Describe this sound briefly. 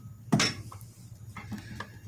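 Handling noise as the camera is moved about: light rustling and scattered knocks.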